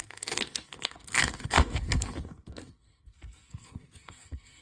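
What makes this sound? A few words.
card pack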